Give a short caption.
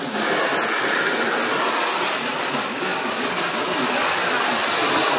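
Oxy-fuel cutting torch hissing steadily as its flame cuts through metal.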